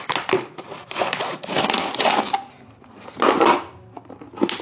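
Kitchen knife sawing through a thin plastic soda bottle near its neck, in several rough scraping strokes with short pauses between.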